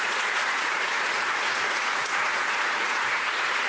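A large audience applauding, a dense, steady clapping.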